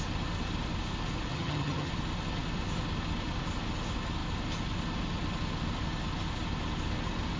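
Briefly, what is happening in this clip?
Interior drone of a Mercedes-Benz Conecto LF city bus's diesel engine running, heard from inside the passenger cabin, steady.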